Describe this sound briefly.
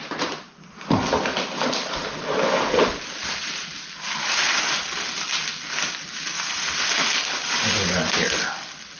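Plastic packaging bags crinkling and rustling continuously as they are handled and unwrapped, with many quick crackles.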